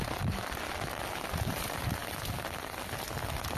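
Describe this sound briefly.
Heavy rain falling steadily on a plastic-sheet roof and muddy ground, with runoff pouring from the sheet's edge.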